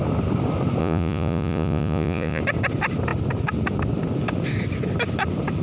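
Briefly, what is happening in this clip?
Wind rumbling on the microphone over the steady wash of sea surf breaking on the shore.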